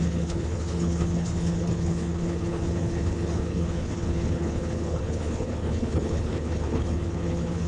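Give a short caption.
New Holland grape harvester running steadily, heard from inside the cab.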